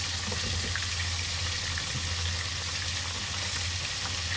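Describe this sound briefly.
Small whole fish sizzling as they shallow-fry in oil in a wok, with a pot of soup boiling alongside; a steady low hum runs underneath.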